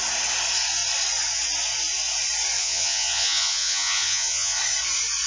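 Compressed air from an air compressor hissing steadily as it blows dust out of a desktop computer's front USB and FireWire ports and card-reader slots.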